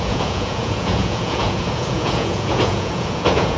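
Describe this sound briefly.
YR-880 series light diesel railcar running between stations, heard inside the passenger cabin: a steady engine and running noise with irregular clicks from the wheels passing over rail joints.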